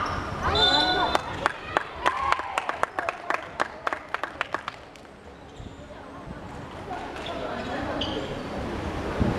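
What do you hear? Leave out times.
Indoor volleyball rally: players and supporters shouting and cheering, with sharp ball strikes.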